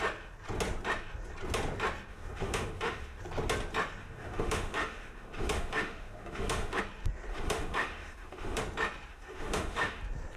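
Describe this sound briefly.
A single-cylinder motorcycle engine cranked over without starting for a compression test, its spark plug out and a compression gauge in the plug hole.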